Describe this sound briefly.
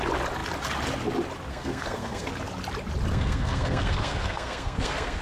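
Outdoor noise on the water: uneven wind rumble on the microphone with water sounds, and a few faint, indistinct voices.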